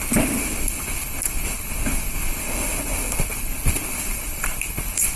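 Small metal clicks and scrapes as a C-clip is worked off the back of a Mul-T-Lock Classic euro profile cylinder's plug with a small tool, with one sharper click about five seconds in.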